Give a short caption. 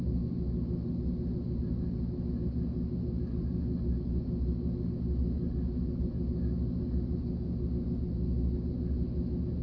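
A steady low mechanical hum, even in pitch and level throughout.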